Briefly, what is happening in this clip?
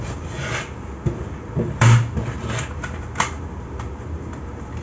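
Sharp plastic clicks and knocks from a CD jewel case being handled.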